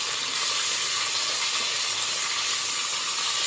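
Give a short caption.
Curry leaves, cumin seeds and red and green chillies sizzling steadily in hot oil, stirred with a wooden spoon.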